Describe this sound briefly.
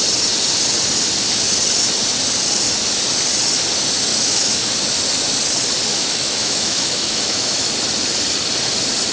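Steady high-pitched insect drone with a faint regular pulsing.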